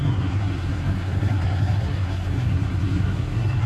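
Bangka pump boat's small outboard engine running steadily with a low drone as the boat is eased in to the beach.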